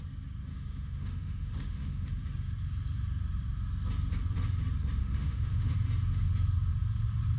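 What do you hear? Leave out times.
Freight train's cars rolling past at a grade crossing.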